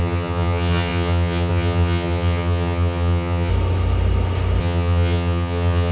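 Steady low hum that dips and swells in level about every half second, with faint light ticks over it.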